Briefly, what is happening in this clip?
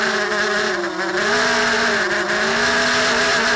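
Racing quadcopter's electric motors and propellers whining loud and steady, the pitch dipping and climbing again several times with the throttle.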